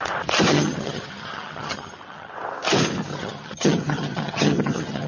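Heavy gunfire, typical of artillery: several loud blasts, each trailing off, over a continuous rumble. It cuts in suddenly after silence, and the blasts come about a second apart in the second half.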